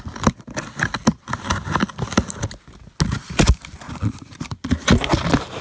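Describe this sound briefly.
Cardboard parcel being cut open with scissors and its paper pulled out and crinkled: irregular rustling, snipping and tearing.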